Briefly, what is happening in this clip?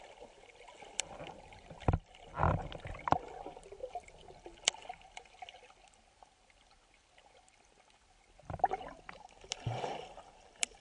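Water heard underwater.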